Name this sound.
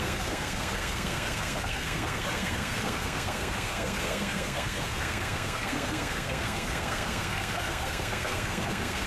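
water wheel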